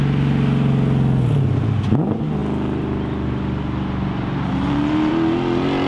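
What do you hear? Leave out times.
V8 drift truck's Lexus 1UZ-FE VVT-i V8 being driven hard.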